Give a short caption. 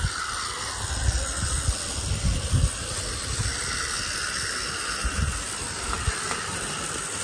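Regner gas-fired live-steam tram locomotive running on garden track: the steady hiss of its burner, which has a secondary air hole in its collar, and the rumble of its wheels on the rails.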